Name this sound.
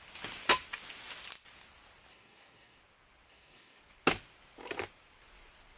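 frond chopping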